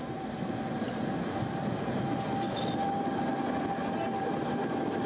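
Tatra KT4D articulated tram passing close by at a stop: a steady rumble of wheels rolling on the rails that grows louder as it goes by.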